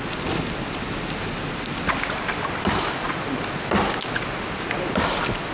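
A blade chopping on wood: after a few light taps, five sharp chopping strikes come roughly a second apart from about two and a half seconds in, the first the loudest, over a faint steady background hiss.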